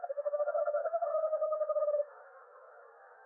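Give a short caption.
Owl calling.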